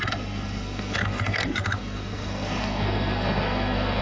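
A bass boat's 250 hp outboard motor running with a steady low hum. Short knocking or buffeting sounds come in quick bursts at the start and again about a second in.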